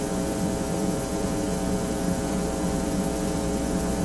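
Steady electrical hum with faint hiss: the background noise of the recording, with no other sound standing out.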